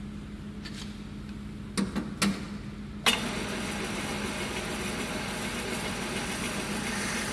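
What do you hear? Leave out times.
Centre lathe running with a steady motor hum.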